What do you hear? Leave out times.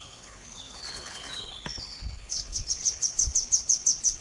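Velvet-fronted nuthatch calling: a few short high whistled notes.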